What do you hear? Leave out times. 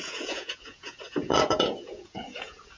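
A rag rubbing and wiping metal burner parts in short, irregular scrubbing strokes.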